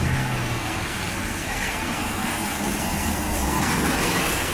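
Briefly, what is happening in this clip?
Heavy rain on a city street with a car passing on the wet road.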